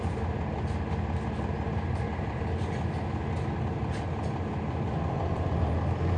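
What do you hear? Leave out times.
Inside a 2011 NABI 40-SFW transit bus: its Cummins ISL9 diesel engine running with a steady low drone under road and cabin noise.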